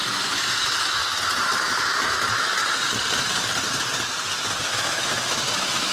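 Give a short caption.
HO-scale model diesel locomotive pulling one car around a small oval at full throttle: a steady whir of its small electric motor and gears, with faint clicks of the wheels over the track joints.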